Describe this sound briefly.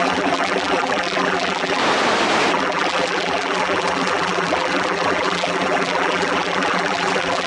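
Victoria Falls.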